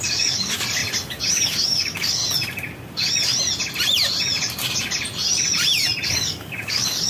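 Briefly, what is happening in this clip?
Small songbirds chirping: a fast, busy run of short, high, arched notes repeated over and over, several calls overlapping.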